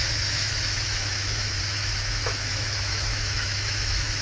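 Battered chicken pieces deep-frying in hot oil in an aluminium wok: a steady sizzle, with one faint click about two and a half seconds in.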